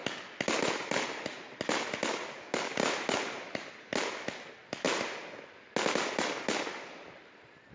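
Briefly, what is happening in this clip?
Fireworks going off.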